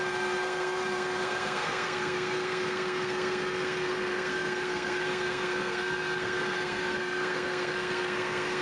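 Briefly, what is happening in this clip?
Miniature railway locomotive running steadily under way, heard from its cab: an even engine drone with a steady hum over the running noise of the train.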